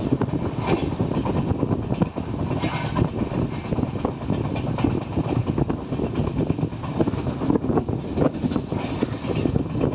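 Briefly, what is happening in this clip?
Passenger train coach running at speed, heard from its open doorway: a steady rumble of wheels on rails with rapid clickety-clack from the wheels over the rail joints.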